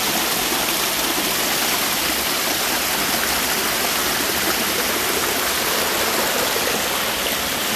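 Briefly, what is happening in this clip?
Mountain stream running over rocks in small cascades: a steady rushing and splashing of water.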